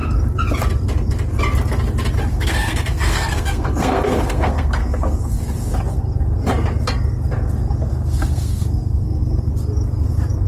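Knocks and clunks of a Yard Machines riding mower being rolled over onto its side by hand, with the loudest sound about four seconds in, over a steady low rumble. Faint cricket chirping comes in near the end.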